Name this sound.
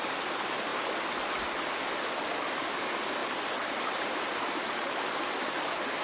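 stream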